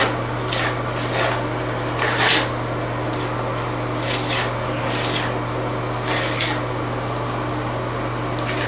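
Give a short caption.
Liquid RedGard waterproofing membrane being brushed and rubbed over fiberglass mesh tape in a shower corner: a run of short, irregular rubbing and scraping strokes over a steady low hum.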